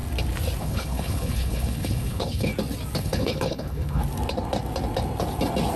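Stir-frying in an iron wok: food sizzling while a long-handled metal ladle scrapes and tosses it. From about two seconds in, the ladle clanks sharply and irregularly against the wok.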